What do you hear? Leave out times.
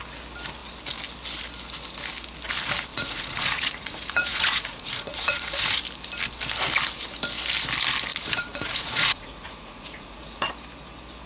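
A wooden spoon clinking, tapping and scraping against a glass mixing bowl as shredded vegetables are tossed in a thick chili sauce.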